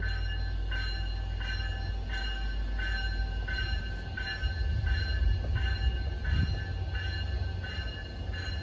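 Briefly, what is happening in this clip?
MBTA commuter rail train passing a station platform.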